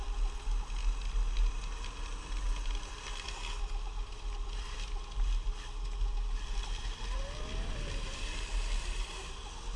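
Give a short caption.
Electric dirt bikes riding along a dirt trail: heavy low rumble from wind and the ride, with a thin electric motor whine that rises and falls with speed.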